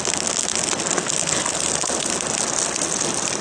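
Fire burning in a fire pit, crackling: a steady rush of noise with many quick, irregular pops.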